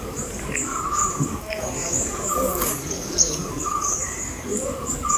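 Forest birds and insects calling: short chirps repeating throughout at two pitches, a mid one and a very high one.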